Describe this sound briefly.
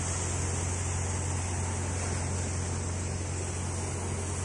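Paddy thresher running steadily, threshing rice straw: a constant low machine drone with a continuous rushing hiss as the sheaves are fed in and straw is blown out.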